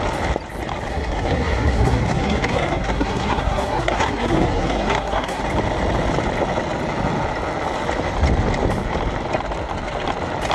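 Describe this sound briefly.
Dirt bike engine running steadily while riding along a rocky gravel trail, with tyre noise over the loose rock.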